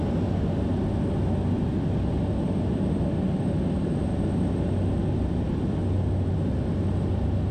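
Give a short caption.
Loud, steady cabin drone of a Cessna Grand Caravan's single turboprop engine and propeller during the descent, a constant hum with low steady tones under a wash of noise.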